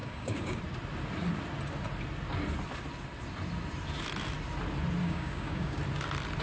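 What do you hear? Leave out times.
A new tire being worked by hand and tire iron onto a spoked motorcycle wheel rim, with scattered clicks and knocks, over a steady low hum.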